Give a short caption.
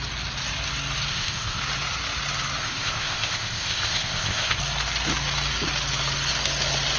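Lionel No. 8 toy electric locomotive running on metal track pulling tinplate cars: a steady electric motor hum with the rumble of wheels on the rails.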